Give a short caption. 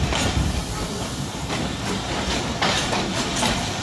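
Passenger train's coaches rolling along a station platform, heard from aboard: a steady rumble and hiss of wheels on rail.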